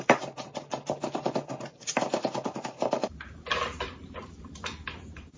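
Chef's knife rapidly chopping garlic cloves on a plastic cutting mat: a fast, even run of knife taps, then slower, scattered taps from about three seconds in.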